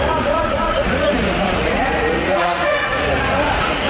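People talking over traffic noise, with a vehicle horn sounding once for about half a second, a little past the middle.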